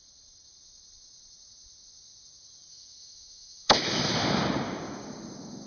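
A single .30-06 rifle shot fired while sighting in the scope, about four seconds in: a sharp crack followed by a long echo that fades over about two seconds. Insects chirr steadily throughout.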